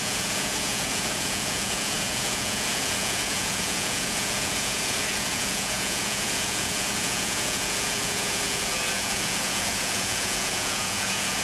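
Cabin noise of a Boeing 757-200 taxiing, its jet engines at idle: a steady rush with a low steady hum underneath.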